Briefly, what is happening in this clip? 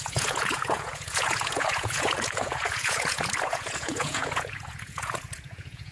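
Hands and legs splashing and sloshing in shallow muddy water.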